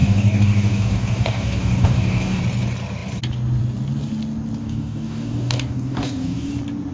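A motor vehicle's engine running steadily with a low hum, with several sharp clicks and knocks from a BMX bike, two of them about five and a half seconds in as the rider's tyres hit a wall.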